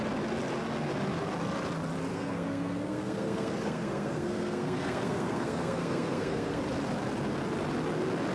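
A pack of V8-engined BriSCA F1 stock cars racing together, several engines running at once with their pitch slowly rising and falling.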